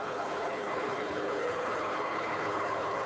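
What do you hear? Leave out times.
G scale model trains rolling past on garden-railroad track: a steady rolling rumble of metal wheels on rail.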